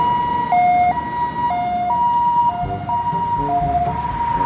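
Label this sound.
siren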